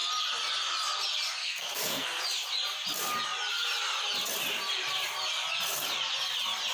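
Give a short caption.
A large flock of laying hens clucking and chattering in a steady din.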